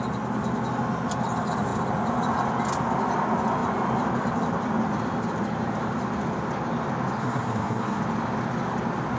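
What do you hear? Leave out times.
Road noise heard inside a moving car's cabin.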